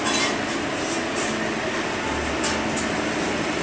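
Steady hiss and hum of a working restaurant kitchen at the stove, with a few faint, brief ticks.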